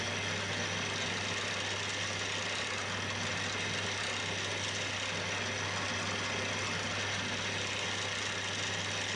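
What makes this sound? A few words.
milling machine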